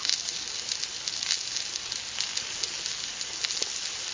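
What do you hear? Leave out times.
Meat sizzling on a hot stone: a steady frying hiss with scattered small pops and crackles.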